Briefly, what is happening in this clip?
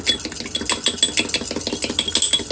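A utensil beating a raw egg in a small ceramic ramekin.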